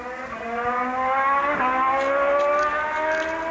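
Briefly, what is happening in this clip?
Single-seater race car's engine heard across the circuit, accelerating.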